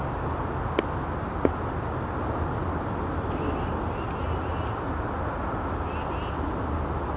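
Woodland ambience: a steady low background hiss with two sharp knocks about two-thirds of a second apart near the start. Faint, high bird chirps come a few times in the second half.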